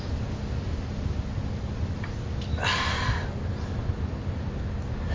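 A person's short breathy exhale about two and a half seconds in, a satisfied sigh after a sip of drink, over a low steady outdoor rumble.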